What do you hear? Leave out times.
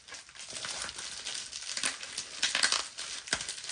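Plastic bubble-wrap bag crinkling as it is handled and pulled off a small desktop speaker, with a few sharper crackles.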